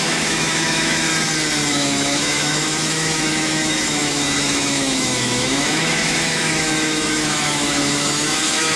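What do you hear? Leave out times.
Gas-powered rotary saw cutting into the metal at the front of a burned-out truck.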